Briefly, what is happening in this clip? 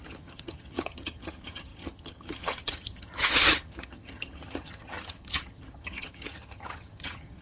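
A person eating instant stir-fried noodles.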